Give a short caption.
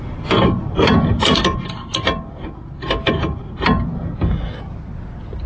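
Combination spanner turning the forcing bolt of a ball joint separator clamped on a tie rod end: irregular metal clicks and clinks as the spanner is worked and repositioned on the bolt, a few of them sharp and loud.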